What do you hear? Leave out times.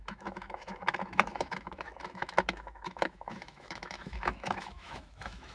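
Irregular clicks, taps and rattles of hands handling the hard plastic casing of a 12 V portable thermoelectric cooler/warmer.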